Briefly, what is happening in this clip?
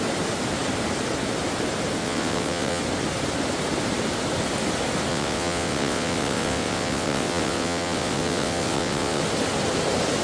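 Steady, loud rushing of water.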